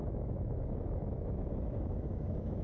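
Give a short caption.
Yamaha V-Max 1200's V4 engine running at a steady cruise, heard from the rider's seat, mixed with wind rushing over the microphone.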